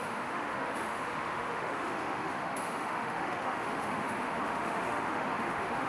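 Steady urban background noise, an even hiss, with faint ticks of footsteps on a hard surface every second or two.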